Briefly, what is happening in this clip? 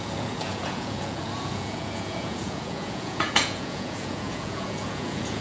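Clatter of metal pots, bowls and utensils at a street-food stall over steady street noise.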